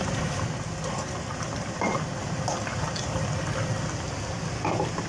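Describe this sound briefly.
Wooden spoon stirring leafy greens in a stainless steel pot, with a few light knocks against the pot's side.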